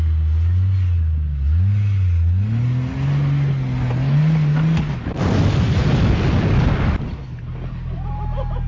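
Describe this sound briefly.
Off-road Jeep engine revving up and down.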